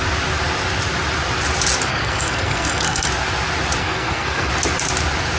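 Miniature toy chocolate chips sprinkled by hand onto a tiny plastic plate and tabletop: scattered light ticks and clicks, the sharpest about five seconds in, over a faint steady hiss.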